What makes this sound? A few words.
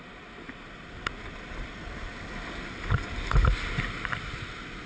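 whitewater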